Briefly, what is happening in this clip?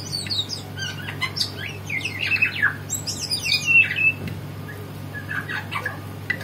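A bird or birds singing in a tree.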